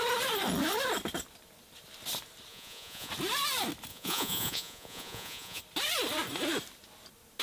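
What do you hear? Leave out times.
Nylon camping gear rustling and scraping while a sleeping bag and pillow are handled and laid out on a cot.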